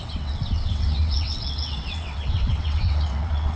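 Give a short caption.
Small birds chirping in quick runs of short, high, repeated notes, several runs in a row, over a steady low background rumble.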